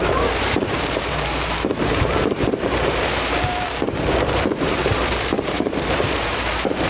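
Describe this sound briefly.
Aerial fireworks shells bursting in quick, irregular succession, with many sharp bangs over a continuous crackle.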